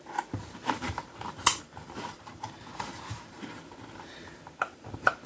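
Plastic toy housing being pried apart along its clipped seam: scattered sharp clicks and snaps of the plastic over quiet handling rustle, the loudest snap just under two seconds in and another pair near the end.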